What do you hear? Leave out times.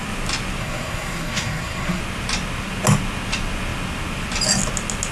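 Scattered light ticks and clicks from hand-soldering through-hole pins on a small circuit board.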